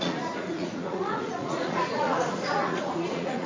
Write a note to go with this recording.
It's sound of cafe where I had lunch.